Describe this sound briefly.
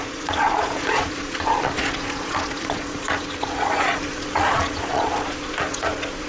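A plastic bag crinkling and rustling in irregular bursts with sharp crackles as dried shredded beef is shaken out of it into a frying pan of chopped vegetables, over light frying.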